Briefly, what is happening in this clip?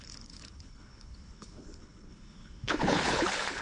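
A hooked hen chinook salmon thrashing at the surface of a shallow river.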